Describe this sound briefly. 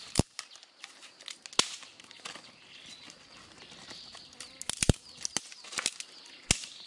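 Dry leaves and twigs rustling and snapping.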